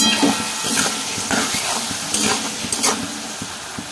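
Grapes frying in hot mustard oil in a steel kadhai, a steady sizzle, with a spatula scraping and clinking against the pan several times as it is stirred.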